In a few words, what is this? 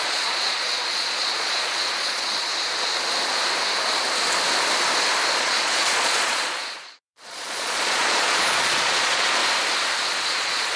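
sea waves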